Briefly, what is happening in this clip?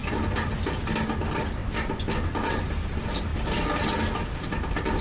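Rain falling steadily, a constant hiss with irregular pattering of nearby drops and a few louder drop hits scattered through.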